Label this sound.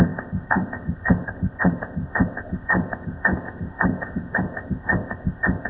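toy steam engine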